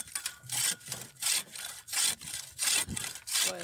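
Footsteps of rubber boots crunching and scraping on snow-dusted lake ice at a steady walking pace, about one step every three-quarters of a second.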